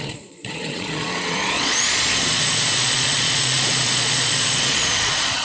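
Electric drill spinning a carburetor jet held in its chuck, to clean the jet. After a short first burst the motor winds up with a rising whine, runs steadily at full speed, then winds down near the end.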